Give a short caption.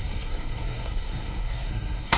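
Small lumps of wood-pellet charcoal poured from a small plastic bottle into a shallow metal dish.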